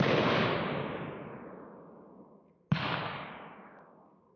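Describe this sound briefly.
Nico Hammerschlag firework battery (cake) firing shot after shot.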